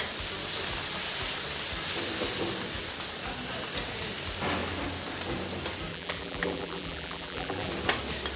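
Chicken strips sizzling in vegetable oil on a flat-top steel griddle as they brown, with a steady hiss. A metal spatula scrapes and taps the steel plate now and then while turning them.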